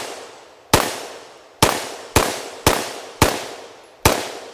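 CZ Bren 805 PS1 5.56mm pistol with a muzzle brake fired semi-automatically: about seven single shots at uneven gaps of half a second to a second. Each sharp report is followed by a ringing echo.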